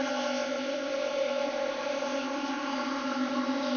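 Hydraulic press's pump motor running under load with a steady hum and a hiss, as the ram crushes an aluminium cylinder. Its pitch drops slightly just after the start, as the load begins to build.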